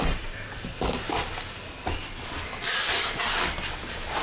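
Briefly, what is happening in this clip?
A cardboard shipping case being opened and the shrink-wrapped boxes inside handled: scattered rustles, scrapes and light knocks.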